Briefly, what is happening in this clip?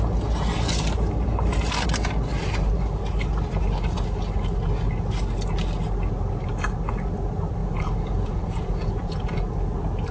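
A person chewing and biting into a grilled chicken sandwich, with its foil wrapper crinkling in several short bursts. A steady low hum sits underneath, inside a car.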